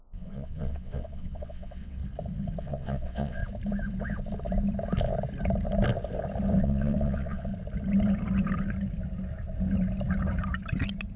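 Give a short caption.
Underwater sound picked up by an action camera in its waterproof housing: a steady low rumble of water with scattered clicks and crackles.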